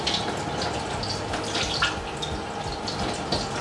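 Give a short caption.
Kitchen faucet running into a stainless-steel sink, with small irregular splashes as a soapy makeup brush is rinsed under the stream by hand.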